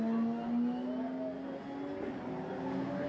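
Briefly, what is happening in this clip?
Race car engines running hard on the circuit, their notes repeatedly rising and falling as the cars accelerate and change gear while they pass.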